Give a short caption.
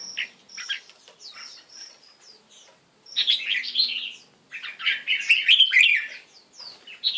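Caged red-whiskered bulbul singing.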